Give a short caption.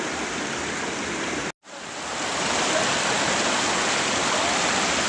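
Shallow rocky stream rushing over boulders and small rapids, a steady rush of water.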